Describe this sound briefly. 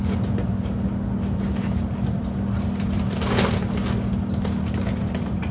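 A plastic salad bag crinkling as it is handled and salad is pulled out of it, mixed with crunchy chewing in irregular clicks and rustles. A steady low hum runs underneath.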